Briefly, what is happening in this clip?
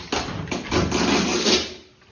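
Rustling and crinkling of clear plastic wrapping being pulled out of a gift box.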